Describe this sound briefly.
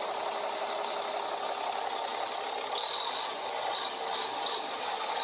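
Steady running machinery noise, an even hum and hiss.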